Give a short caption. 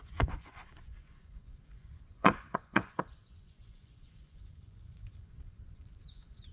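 Hammer nailing a wooden crosspiece onto planks.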